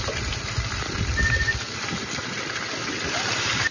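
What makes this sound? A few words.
sizzling meat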